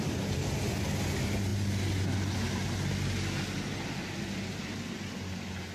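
A motor vehicle running, its engine hum and road noise slowly fading away over several seconds.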